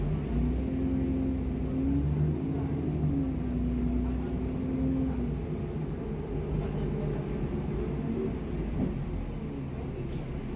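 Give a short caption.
Interior of an Alexander Dennis Enviro 400 double-decker bus on the move: a steady low engine rumble with a drivetrain whine that rises and falls several times as the bus speeds up and slows.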